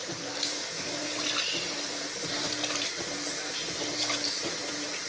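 Electrolux Turbo 12 kg top-loading washing machine agitating a soaked load. The motor hums with each stroke and pauses briefly as the agitator reverses, about once every three-quarters of a second, while water sloshes in the tub.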